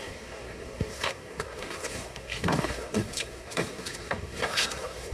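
A string of sharp clicks and clunks, about nine over four seconds, the loudest about two and a half seconds in, from an air hose with a brass fitting being handled and coupled up to push compressed air into an engine cylinder. A faint steady hum runs underneath.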